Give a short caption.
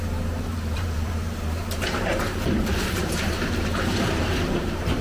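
Heavy diesel excavator engine running steadily, with scattered clanks and scrapes of scrap metal being handled.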